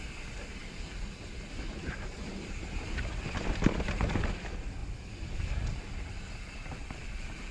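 Wind rushing over the microphone as a mountain bike descends a dirt trail, with a low rumble from the tyres rolling over the ground. Scattered rattles and knocks from bumps, the strongest about three and a half seconds in.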